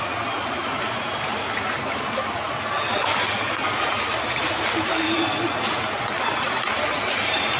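Shallow pond water sloshing and trickling around wading macaques over a steady outdoor hiss, with a few sharp clicks, the sharpest about six and a half seconds in.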